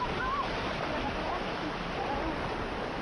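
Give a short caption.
Sea surf washing in around the shallows as a steady rush.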